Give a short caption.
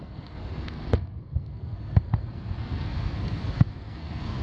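Aerial firework shells launching and bursting.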